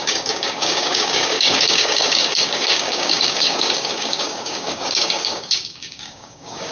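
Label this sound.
cereal pouring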